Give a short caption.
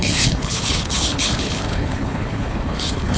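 Wind rumbling on the microphone over the running noise of a small fishing boat trolling on choppy water.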